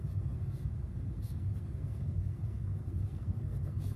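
A pen writing on workbook paper: faint, short scratching strokes over a steady low hum.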